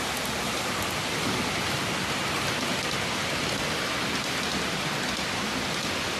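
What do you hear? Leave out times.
Model trains running on a model railway layout: a steady rolling hiss of wheels on the rails.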